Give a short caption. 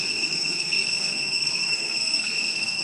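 Steady high-pitched drone of insects, unbroken at fixed pitches.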